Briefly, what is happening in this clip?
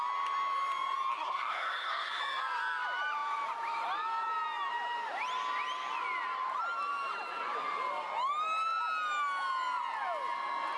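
Large crowd cheering and screaming, many high-pitched voices overlapping without a break.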